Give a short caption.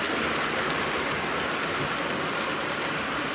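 Lionel O gauge model freight train rolling past on three-rail track.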